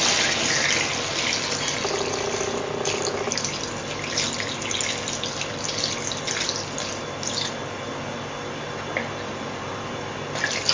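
Coconut milk poured in a steady stream from a bowl into a wok of fried oncom and green chillies, trickling and splashing into the pan.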